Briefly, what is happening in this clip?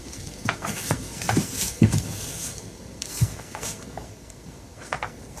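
Goats moving about in straw bedding: straw rustling and hooves shifting.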